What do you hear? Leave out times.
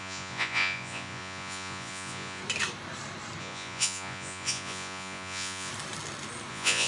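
Metal spatula and spoon scraping and clinking against a steel wok while tossing stir-fried water spinach, a few separate sharp clinks over a steady low hum.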